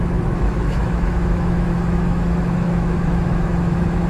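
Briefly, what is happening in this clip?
Boeing 717's rear-mounted Rolls-Royce BR715 turbofan engines heard from a cabin seat just beside them while taxiing: a steady drone with a low hum that sags slightly in pitch.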